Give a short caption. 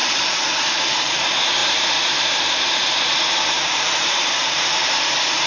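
Vacuum cleaner running steadily with a constant airy hiss as it draws through a vacuum ballasting head swept along model railway track, lifting loose ballast.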